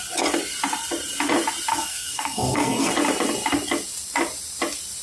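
A spatula stirring cooked beetroot rice in a pan: faint, irregular taps and scrapes as the spatula turns the rice and knocks against the pan.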